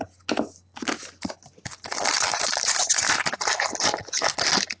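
Foil wrapper of a trading-card pack crinkling and tearing as it is ripped open, a dense crackle that starts about two seconds in, after a few light clicks of cards being handled.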